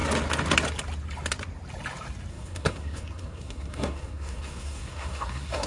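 Shallow stream running over rocks, with a few sharp knocks and rustles as tilapia are worked out of a nylon gill net and dropped into a plastic sack.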